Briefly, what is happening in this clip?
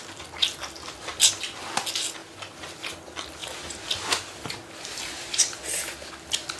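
Close-miked eating sounds: instant ramen noodles slurped and chewed in many short strokes, with chopsticks clicking now and then against bowls.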